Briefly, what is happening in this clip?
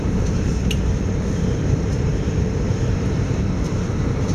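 Steady running noise of an Electrostar electric multiple unit travelling at speed, heard from inside the carriage.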